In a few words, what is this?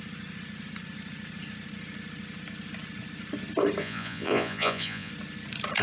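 room tone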